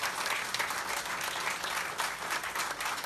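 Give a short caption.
Audience applauding: many people clapping together in a dense, steady round of applause.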